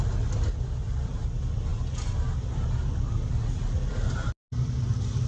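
Steady low rumble under a haze of background noise, like a motor or traffic running nearby; it drops out completely for a split second about four seconds in.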